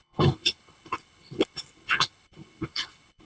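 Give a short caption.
Irregular short clicks and rustles of objects being handled close to a computer microphone, a dozen or so uneven knocks and scrapes with silence between.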